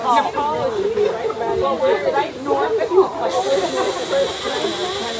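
Overlapping chatter of several people talking at once, with no single clear voice. A steady high hiss joins about three and a half seconds in.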